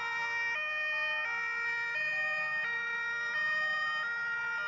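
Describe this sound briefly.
Two-tone sirens (German Martinhorn) on fire engines driving past on an emergency run. Two or more sirens sound at once, out of step, each stepping back and forth between a high and a low note.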